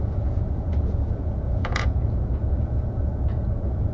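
Steady low room rumble, with one brief sharp noise about two seconds in.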